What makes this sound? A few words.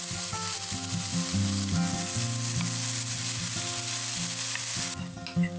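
frying food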